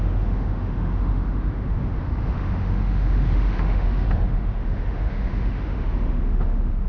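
Street ambience dominated by a steady low rumble of road traffic, with a few sharp clicks about three to four seconds in and another near the end.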